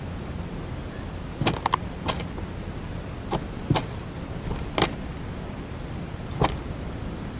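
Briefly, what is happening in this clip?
Mourning dove pecking sunflower seeds in a feeder tray close to the microphone: about ten irregular sharp taps and clicks, a few in quick succession.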